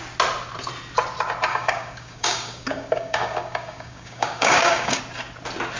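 Scattered clicks, taps and knocks of a hand tool and parts being worked at the fuel-line fittings in a car's engine bay, with the loudest knock about three-quarters of the way through.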